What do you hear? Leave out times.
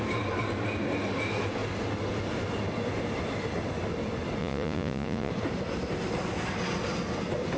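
Electric passenger trains running through a station platform: loud, steady rail and wheel noise with brief wheel squeals.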